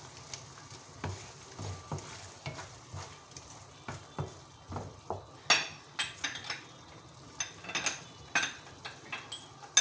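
Metal ladle scraping and tapping against a wok while stirring prawns into a thick masala, over a faint steady sizzle of the sauce cooking. The strokes get louder and come in quick clusters from about five and a half seconds in.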